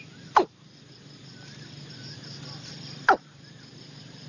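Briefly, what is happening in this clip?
Watercock calling.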